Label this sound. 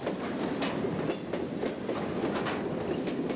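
freight train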